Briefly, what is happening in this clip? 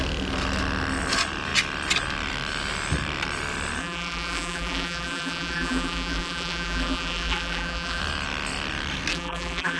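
Electric dog grooming clippers running steadily as they are drawn through a terrier's coat.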